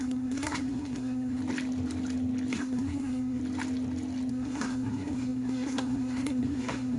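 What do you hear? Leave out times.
Maytag top-load washer fitted with an Easy Spiralator agitator, agitating four heavy bath sheets in water at about 62 strokes per minute.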